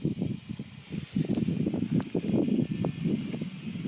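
Irregular rustling and buffeting from wind and handling on a handheld camera's microphone, in short uneven bursts.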